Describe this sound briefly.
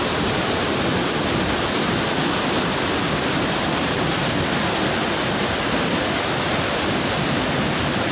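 Niagara Falls: the loud, steady rush of a huge volume of falling water, unbroken throughout.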